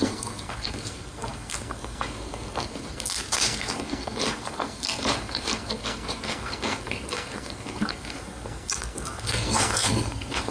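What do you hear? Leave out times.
Close-up eating sounds of someone chewing and biting on goat trotters (mutton paya) with rice and gravy: irregular mouth smacks and occasional crunches, with a few louder bursts of them along the way.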